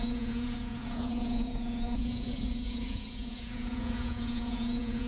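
Coal hopper cars of a freight train rolling past with steady brake and wheel squeal in several high pitches over a low rumble and hum: the train has gone into emergency braking after a coupler knuckle broke and the train separated.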